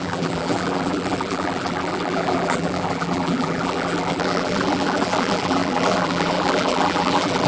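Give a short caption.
OO gauge model train, a Hornby Lord Nelson class locomotive hauling a rake of wagons, running steadily on the layout's track: a continuous whirr and rumble of motor and wheels. A few sharp clicks come along the way.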